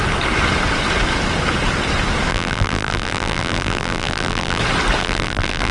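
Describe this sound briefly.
Shallow river current running steadily.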